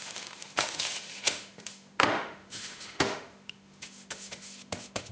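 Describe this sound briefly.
Household knocks and clinks.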